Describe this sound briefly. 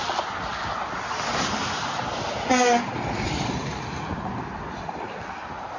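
Interstate traffic going by: tyre and engine noise that swells and eases as vehicles pass. A short truck horn honk.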